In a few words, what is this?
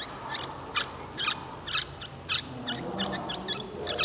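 bird chicks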